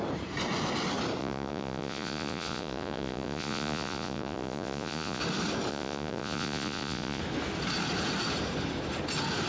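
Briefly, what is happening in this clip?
Freight train's covered hoppers and tank cars rolling past close by: a constant rumble of steel wheels on rail, with wheels clacking over rail joints in a steady, even rhythm.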